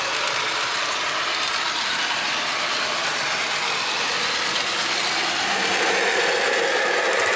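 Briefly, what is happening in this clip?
HO-scale Märklin model train running on its track, heard from the train itself: a steady whirring, rattling roll of wheels and motor with scattered small clicks.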